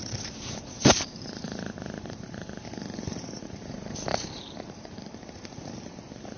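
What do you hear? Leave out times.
Abyssinian kitten purring loudly, right up against the microphone.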